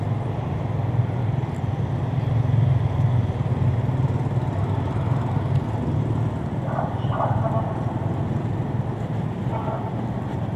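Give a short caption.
Road traffic from cars and motorcycles moving slowly past, a steady low engine rumble.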